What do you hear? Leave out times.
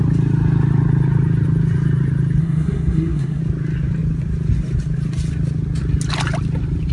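Hands working in shallow muddy water: sloshing and trickling.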